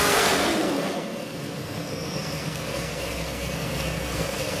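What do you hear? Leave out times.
Ford 427 Windsor stroker V8 (351 Windsor-based, Holley-carbureted) making a wide-open-throttle sweep pull on an engine dynamometer.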